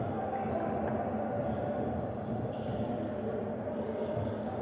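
Echoing gymnasium noise during a basketball game: a steady hubbub of voices with a basketball bouncing on the hardwood court.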